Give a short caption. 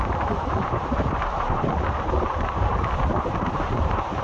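Wind buffeting the microphone held out beside a fast-moving Indian Railways express coach, over the train's steady low running rumble.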